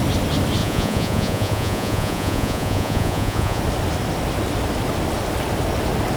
都蘭村, Donghe Township - Small village
Small village, the sound of aircraft, The weather is very hot
Zoom H2n MS +XY
都蘭林場 Donghe Township, Taitung County, Taiwan, September 2014